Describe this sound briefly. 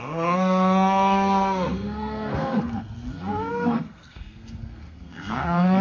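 Calves bawling, one long call after another, about ten over the span, some overlapping.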